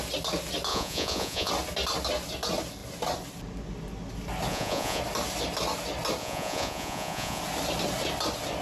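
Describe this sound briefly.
Metal wok ladle scraping and clanking rapidly and rhythmically against a steel wok as fried rice is stir-fried over high heat, with the rice sizzling and the gas wok burner's steady low rush underneath.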